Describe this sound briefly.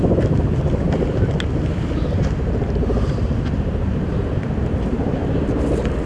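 Steady low rumble of wind buffeting the microphone.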